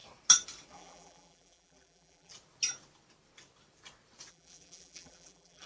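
Metal cutlery clinking against dishes, sharply twice, about half a second in and again about two and a half seconds in, amid soft eating sounds of chewing and small mouth clicks.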